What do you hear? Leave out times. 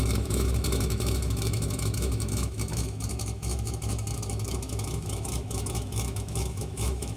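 A cammed 1997 Dodge Viper GTS 8.0-litre V10 idling, heard at its rear exhaust: a steady, loud low rumble with an uneven, lopey beat from the aftermarket camshaft.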